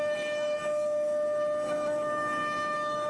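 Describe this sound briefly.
High-speed CNC router spindle (5 hp automatic-tool-change spindle) running with a steady high-pitched whine while its cutter mills a plastic foot orthotic.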